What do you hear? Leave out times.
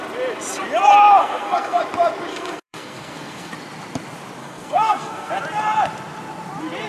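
Footballers' shouts carrying across an outdoor pitch.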